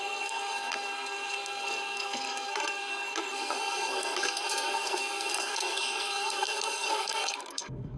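Dishwashing at a stainless-steel sink: a soapy sponge scrubbing and dishes clinking and knocking against the sink, over a steady hiss. About seven and a half seconds in it cuts to a quieter low hum.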